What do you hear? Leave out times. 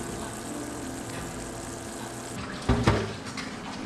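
Sugar syrup boiling hard in a stainless steel pot as it cooks down into caramel sauce: a steady bubbling hiss.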